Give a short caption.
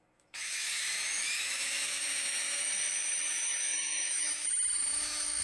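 Cordless drill spinning a 3D-printed mandrel inside a Vaseline-coated plastic SMARS robot wheel, breaking the wheel in by wearing its rough inner surface smooth.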